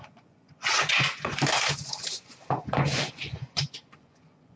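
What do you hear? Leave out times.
Cardboard hockey card boxes being handled: several bursts of rustling, scraping and crinkling.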